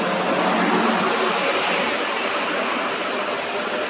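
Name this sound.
ambient noise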